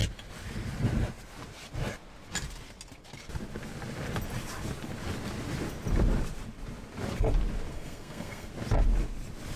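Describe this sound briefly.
Fabric rustling as a blanket and a sleeping bag are spread out and smoothed by hand on a bed.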